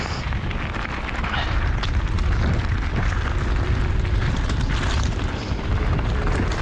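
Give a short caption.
Wind buffeting the microphone and mountain bike tyres rumbling over a rough, muddy trail during a fast descent.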